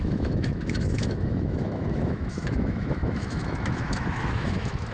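Wind rumbling on the microphone of a camera carried on a moving bicycle, with scattered clicks and rattles from the ride.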